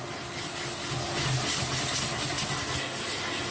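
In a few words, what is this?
vacuum cleaner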